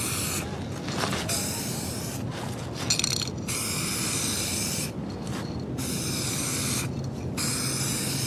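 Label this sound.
spray can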